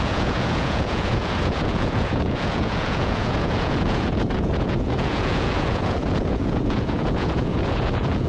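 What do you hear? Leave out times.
Steady wind rushing over the microphone of a camera on a moving motorcycle at riding speed. Any engine or tyre noise is buried under it, with no clear engine note.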